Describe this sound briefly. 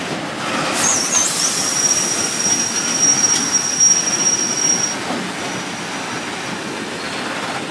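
Freight train of four-axle open wagons rolling slowly past, with the steady rumble and clatter of wheels on rail.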